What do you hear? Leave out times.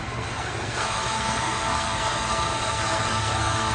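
A DeWalt cordless drill clicks.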